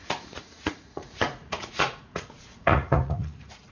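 A deck of tarot cards being shuffled in the hands and dealt onto a cloth-covered table: a string of short, sharp card clicks and flicks, with a louder knock about three seconds in.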